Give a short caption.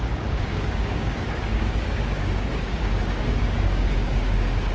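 Steady rain from the outer bands of a faraway typhoon, an even hiss of drops falling on the garden.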